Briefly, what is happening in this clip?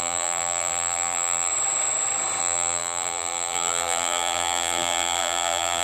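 Sieg 7x14 mini lathe with a brushless motor running steadily, with a high whine and several steady tones, while a center drill bores into the hub of a spinning brass flywheel.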